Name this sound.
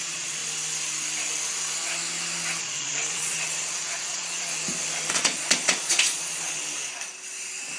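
toy helicopter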